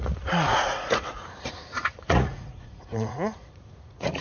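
Footsteps and handling noise, then a car battery set down in the engine bay with a single sharp knock about two seconds in.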